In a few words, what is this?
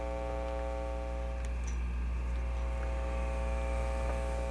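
hum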